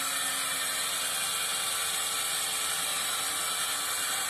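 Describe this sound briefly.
Milking machine's belt-driven vacuum pump running steadily, with a strong hiss of air over a steady hum.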